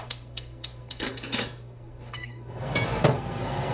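Gas cooktop's spark igniter clicking rapidly, about five clicks a second, as the burner knob is turned. About three seconds in the burner lights, with a sharp knock and a steady rush of gas flame. A steady low hum runs underneath.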